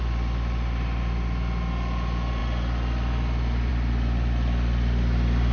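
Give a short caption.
Yanmar YT235 compact tractor's three-cylinder diesel engine running steadily at low speed as the tractor drives slowly around.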